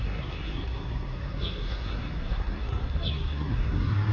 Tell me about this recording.
early morning, traffic sound, birds call, Old community after the demolition of the open space, Binaural recordings, Sony PCM D100+ Soundman OKM II